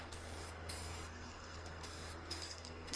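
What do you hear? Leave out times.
Aerosol can of SprayMax 2K clear coat spraying a light first coat onto motorcycle fairings: a steady hiss broken by short gaps between passes.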